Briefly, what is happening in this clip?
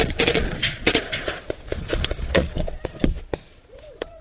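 Paintball markers firing in rapid strings of shots.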